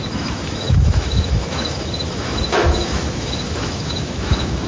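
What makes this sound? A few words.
insect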